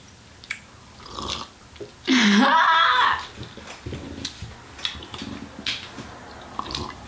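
Chicken wings being bitten and chewed, with scattered wet mouth clicks and smacks. About two and a half seconds in comes a loud, short vocal sound from one of the eaters, about a second long.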